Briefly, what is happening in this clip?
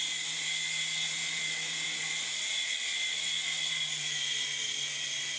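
Small electric motors and coaxial rotors of an FY8008 3.5-channel RC toy helicopter running in flight: a steady high-pitched whine over a lower hum that shifts slightly in pitch now and then as the throttle changes.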